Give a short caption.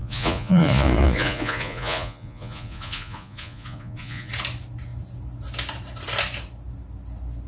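Kitchen clatter as a frying pan is got out: cupboard doors and drawers opening and closing, with cookware knocking and scraping.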